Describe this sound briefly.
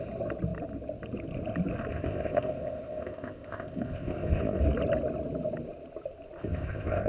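Scuba diver breathing through a regulator, heard underwater.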